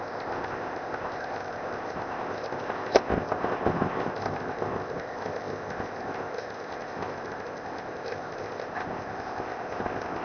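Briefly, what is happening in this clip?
Steady rush of wind and tyre noise from a road racing bike riding fast in a bunch of cyclists. A few sharp clicks from the bike come through.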